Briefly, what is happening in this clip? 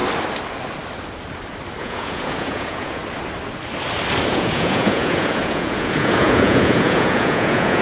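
Sea waves washing onto a shore.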